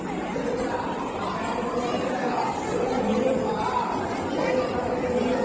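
Crowd chatter: many people talking at once in a continuous babble, with no single voice standing out.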